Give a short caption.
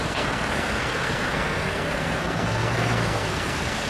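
Heavy articulated tanker truck's diesel engine pulling away and driving past close by.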